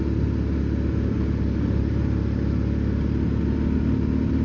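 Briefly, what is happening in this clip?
BMW R1150GS's air-cooled boxer-twin engine accelerating through the gears.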